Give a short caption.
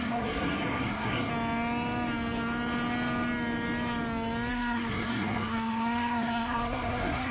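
Ski-Doo MXZ X 850 snowmobile's two-stroke twin engine running at high, steady revs with slight wavering.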